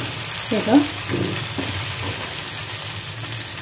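Dosa batter sizzling on a hot cast-iron tawa as a steel ladle spreads it, with a brief louder, pitched sound about a second in.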